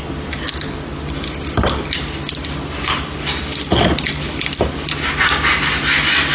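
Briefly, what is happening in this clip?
Avocado being mashed with a pestle in a stone molcajete: soft squishing and small clicks, with a few dull knocks of the pestle against the bowl.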